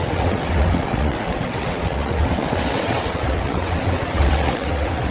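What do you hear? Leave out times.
Wind buffeting the phone's microphone: a loud, steady rushing noise with irregular low thumps.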